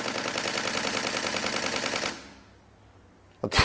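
Nikon D500 DSLR shutter firing a continuous high-speed burst, about ten frames a second at an even rate that does not slow while it writes to a fast XQD card, stopping about two seconds in. A man laughs briefly near the end.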